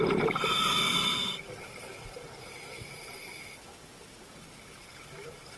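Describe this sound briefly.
A scuba diver breathing through a regulator underwater.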